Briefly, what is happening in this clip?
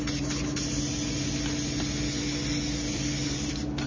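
Aerosol can of Bel-Ray foam filter cleaner and degreaser spraying in a long hiss onto a foam air filter.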